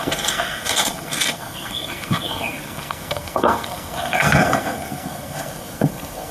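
Sharp clinks and knocks of an earthenware pot's lid and a metal spoon, about half a dozen spread over several seconds, the loudest at the very start, as coarse salt is scooped out of the pot with the spoon.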